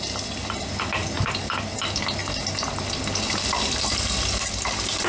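Chopped garlic sizzling in hot olive oil in a stainless steel pot, stirred with a wooden spoon. The sizzle swells about three and a half seconds in, with scattered clicks and pops throughout.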